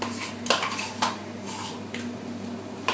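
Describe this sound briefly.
A spoon scooping thick crème fraîche out of a plastic tub into a stainless-steel bowl: a few soft scrapes and light clicks, spread out with quiet gaps between them.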